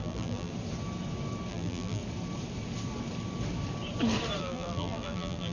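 Steady low rumble of an airport baggage hall, with a faint steady hum running under it. A person's voice is heard briefly near the end.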